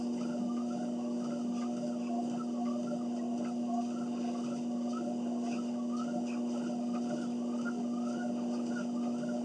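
Motorized treadmill running with a steady hum while a person walks on the belt; a fainter part of the sound rises and falls in an even rhythm of about two steps a second.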